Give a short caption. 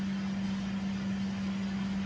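A steady low hum.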